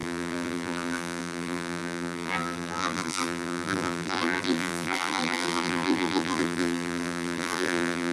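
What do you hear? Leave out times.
Hitachi hydraulic excavator's diesel engine running steadily, with several short bursts of rocks scraping and clattering as the bucket digs into stony ground.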